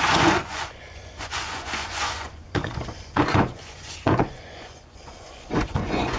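Rubbing and handling noises of a rag and a metal wheel bearing housing, with two sharp knocks a little under a second apart as the housing is set down on wooden blocks on a workbench.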